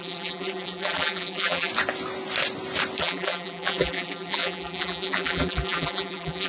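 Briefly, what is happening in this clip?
Bubble wrap crinkling and crackling in irregular bursts of sharp clicks as it is cut and pulled off a parcel by hand.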